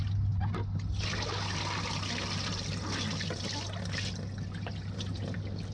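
Water poured out of a plastic tub, splashing and trickling down for several seconds as floodwater is bailed from a boat's hull, strongest about half a second in and easing off in the second half. A steady low hum runs underneath.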